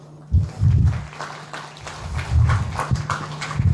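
Audience applauding, starting about half a second in as a dense patter of claps.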